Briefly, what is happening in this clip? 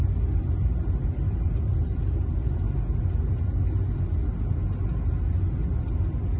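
Low, steady road and engine rumble heard inside a moving car's cabin.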